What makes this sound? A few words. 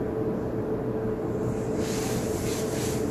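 equipment hum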